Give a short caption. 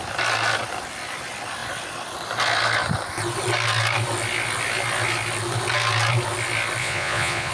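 Electric concrete mixer running: a steady motor hum.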